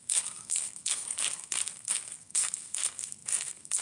Sound effects > Human sounds and actions
sinking some cereal in the milk with a wood spoon